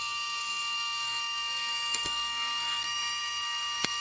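A steady, high electrical whine made of several constant tones, with two faint ticks, one about halfway and one near the end.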